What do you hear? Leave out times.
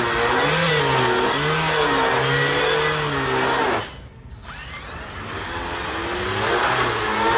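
Replica RC Formula One car's onboard engine-sound system playing a racing-engine note that revs up and down over and over as the car spins.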